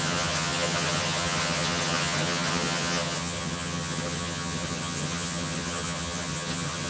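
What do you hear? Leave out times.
Shallow rocky woodland stream rushing and splashing over stones and small cascades.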